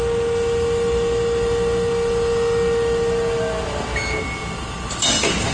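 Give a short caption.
Amada FBD-5020 hydraulic up-acting press brake running with a steady whine over a low hum.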